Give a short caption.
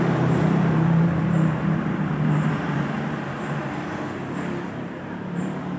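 Road traffic passing close by: a minibus and a motorcycle go past.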